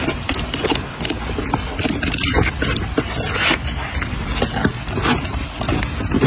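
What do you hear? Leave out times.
A baby macaque biting and handling a soft bread bun: irregular close-up clicks and scraping, over a low steady rumble on the microphone.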